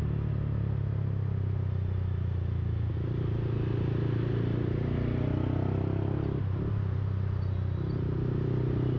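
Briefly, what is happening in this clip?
Yamaha XSR155's single-cylinder engine running through a replica Akrapovic aftermarket exhaust while riding in traffic. The engine note steps up and down several times as the throttle and gears change, with wind noise on the camera microphone.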